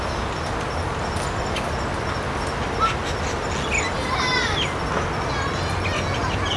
光復賞鳥綠地, Banqiao Dist., New Taipei City - Child and mother
In Riverside Park, Child and mother, Children are learning to roller blading, Traffic Sound, Firecrackers
Zoom H4n+Rode NT4
New Taipei City, Taiwan, 19 January, 14:51